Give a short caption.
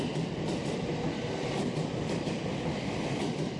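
JR West 225 series 100-subseries electric train departing and running past close by, its wheels clicking over the rail joints car after car over a steady rumble of running noise.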